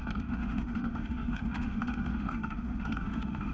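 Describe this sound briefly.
Steady wind rush over a mountain bike's handlebar camera during a fast descent on a dirt trail, with the bike rattling and knocking over bumps in the ground throughout.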